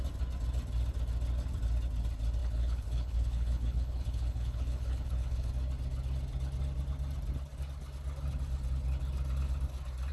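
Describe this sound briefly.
A 1977 Chevrolet C65 grain truck's engine runs steadily while the dump box is raised on its hoist.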